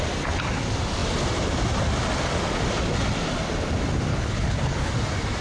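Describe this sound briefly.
Heavy surf breaking and washing up on a sandy beach, a steady rush, with strong wind buffeting the microphone and adding a low rumble.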